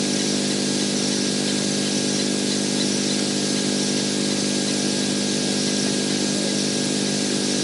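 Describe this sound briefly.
Steady machine-like hum made of several low tones, with a thin high tone and a constant hiss over it; it does not change at all.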